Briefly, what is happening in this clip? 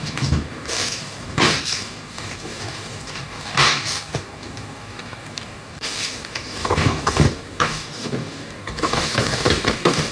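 Plastic retaining clips of a Dell Inspiron 15 5000 series laptop's bottom cover snapping loose one by one as a guitar pick is run along the case seam: irregular sharp clicks and snaps with light plastic scraping between them.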